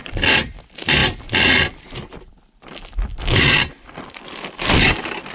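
Footsteps: four quick steps about half a second apart, a short pause, then two more spaced-out steps, the last the loudest.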